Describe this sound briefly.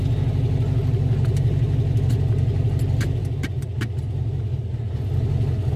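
Engine and road noise heard inside the cabin of a freshly rebuilt vehicle on the move.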